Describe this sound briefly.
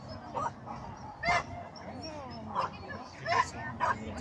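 A dog barking repeatedly: about eight short, sharp barks at uneven intervals.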